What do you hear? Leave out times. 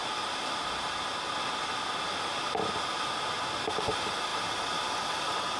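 Steady rushing noise of a waterfall and rapids.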